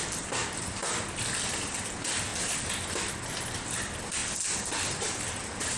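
Nunchaku being swung and caught: a string of sharp, irregular clacks and slaps as the sticks strike the hands and body, the loudest about four and a half seconds in.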